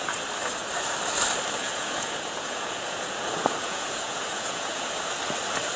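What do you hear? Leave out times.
Steady, faint outdoor hiss by the water.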